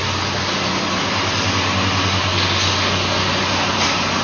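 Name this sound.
machine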